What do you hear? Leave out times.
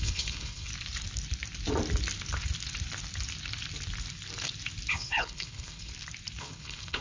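Thick-cut bacon sizzling and popping on a Blackstone flat-top griddle, with the occasional click of metal tongs as the strips are moved.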